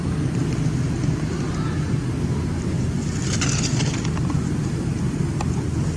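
Steady low outdoor rumble, with a brief dry rustle of grass about three and a half seconds in as a long-tailed macaque forages and plucks at the grass.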